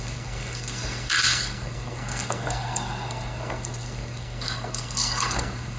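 Soft scuffing and rustling of a person moving about on a stage floor, with one short, sharp hiss about a second in, over a steady low hum.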